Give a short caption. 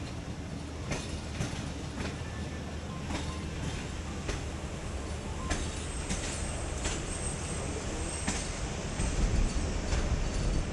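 Passenger train running at speed, its wheels clattering over the rail joints with a steady rumble and many sharp clicks.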